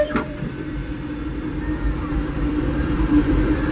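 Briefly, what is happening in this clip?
Disneyland Railroad steam locomotive standing at the station, with a steady hum and hiss.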